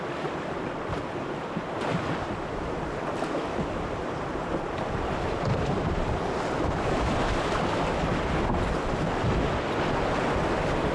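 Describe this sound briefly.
Class 3 whitewater rapids rushing around a canoe as it runs through them.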